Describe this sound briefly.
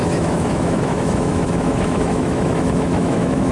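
Boat motor running steadily as the boat cruises across the lake.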